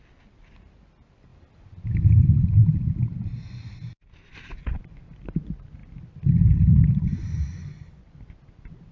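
Scuba diver breathing underwater through a regulator: two breaths about four seconds apart, each a loud bubbling rumble of exhaled air with a hiss. A few light clicks fall between them.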